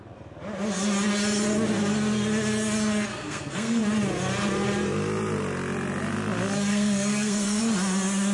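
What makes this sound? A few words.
motorcycle engine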